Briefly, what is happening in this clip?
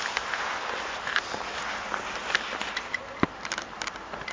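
A few faint, scattered clicks and scuffs over quiet outdoor background.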